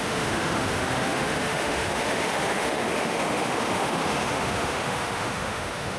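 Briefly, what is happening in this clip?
Steady rush of wind and sea waves, with wind buffeting the microphone.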